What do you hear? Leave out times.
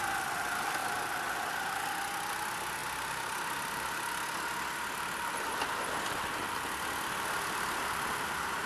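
Go-kart engine running hard, heard from on board the kart.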